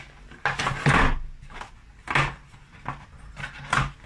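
Handling noise from a small cardboard product box and its moulded tray as parts are picked out: about four short rustles and knocks, the loudest about a second in, with quiet gaps between.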